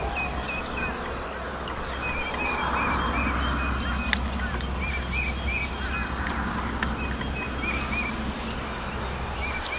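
Wind rumbling and buffeting on the microphone, with a bird calling over it in a long run of short, repeated high chirps.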